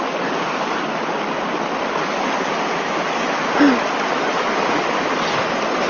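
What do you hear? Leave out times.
Steady rushing of a river's current flowing over shallows.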